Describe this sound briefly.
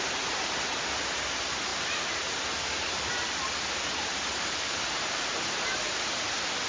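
Shallow water rushing over a stepped limestone waterfall cascade: a steady, even rush that is mostly high-pitched hiss.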